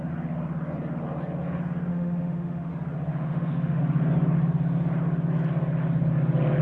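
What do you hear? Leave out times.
Three Merlin V12-engined WWII fighters, a Hawker Hurricane and two Spitfires, flying over in close formation: a steady, deep propeller-engine drone.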